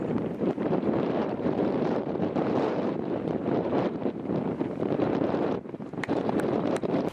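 Wind buffeting the camera microphone: a loud, unsteady rushing noise, with a brief drop about five and a half seconds in and a few faint clicks near the end.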